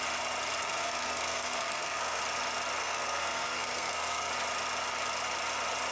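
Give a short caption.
A 16mm film projector running steadily: an unchanging mechanical hum and hiss with a few held tones, and no sound from the train itself, since the film is silent.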